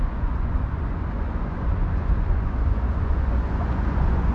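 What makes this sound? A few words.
road traffic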